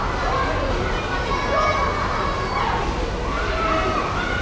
Sq. Emile Mayrisch, Esch-sur-Alzette, Luxemburg - schoolyard
sound from the school yard, Sq. Emile Mayrisch, Esch-sur-Alzette
(Sony PCM D50)